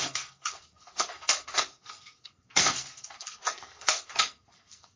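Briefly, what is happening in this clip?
D'Cobra M416, an AR-15-style spring-powered airsoft rifle with a plastic body, being cocked and fired over and over.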